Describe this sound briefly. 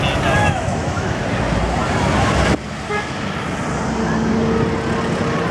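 Motorcade vehicles passing close.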